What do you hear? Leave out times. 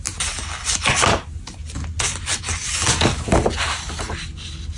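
Pages of a disc-bound planner being turned by hand: soft paper rustling and sliding, broken by several sharp, crisp flicks as the sheets swing over on the discs.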